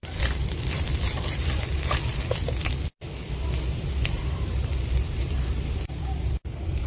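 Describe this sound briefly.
Oil sizzling in a cooking pot.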